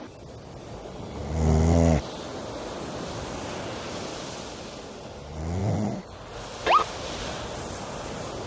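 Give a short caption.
Sea surf washing steadily on a beach.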